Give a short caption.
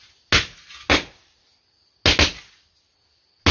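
Lengths of thick bamboo pounded down on a damp earth floor to tamp it flat.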